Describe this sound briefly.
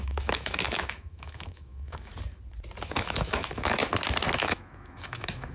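Foil-lined potato chip bag crinkling in four bursts as it is handled and torn open.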